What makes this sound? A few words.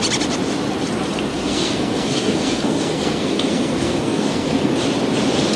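diesel locomotive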